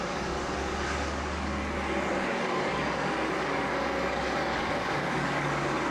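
Turbocharged Honda B20B four-cylinder idling on a chassis dyno after a run, its low note fading about two and a half seconds in, under the steady rush of a large cooling fan.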